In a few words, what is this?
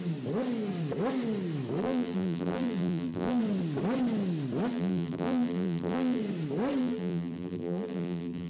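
motorcycle engine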